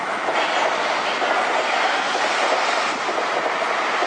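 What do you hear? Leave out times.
Keihin-Tōhoku Line E233-series electric commuter train running along the platform, its wheels clattering steadily over the rail joints.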